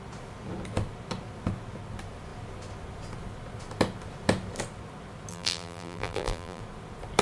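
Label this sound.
screwdriver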